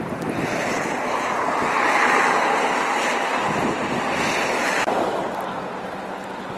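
Blizzard wind gusting and rushing through bare tree branches, with wind buffeting the microphone. It swells to a peak about two seconds in, then drops off suddenly a little before five seconds in to a lower steady rush.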